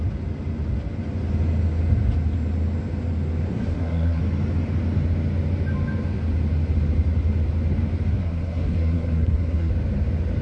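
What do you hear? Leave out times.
Pindad excavator's engine running steadily with a low drone, heard from inside the operator's cab as the boom and bucket work in the pit.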